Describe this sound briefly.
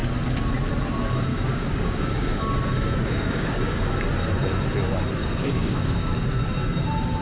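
Steady low rumble of a parked airliner's cabin air system, with faint indistinct voices.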